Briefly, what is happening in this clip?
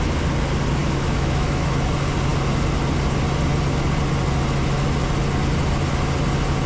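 Steady drone of a helicopter's engine and rotors heard inside the cabin, with a strong low hum that holds constant throughout.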